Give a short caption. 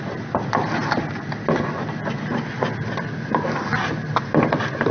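A wooden spoon stirs thick, sticky sweet-rice-flour porridge in a stainless steel saucepan, scraping and knocking irregularly against the pan.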